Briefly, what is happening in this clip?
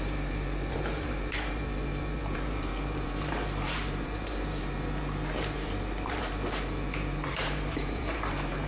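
Hands working whole fish in a thick red spice marinade in a plastic bowl: irregular wet squelches, with sharp clicks and knocks against the bowl.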